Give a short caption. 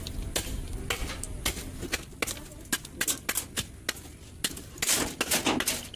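A curved hand-forged chopping blade (daw) hacking the fibrous roots off a bamboo root stump.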